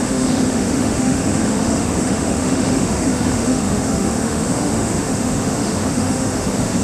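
Steady low drone of a large cargo ship's engines heard across the water as the ship gets under way, with a few faint, short high chirps over it.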